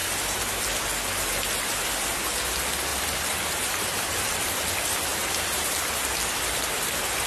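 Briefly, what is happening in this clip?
Steady rainfall, a dense even hiss of drops.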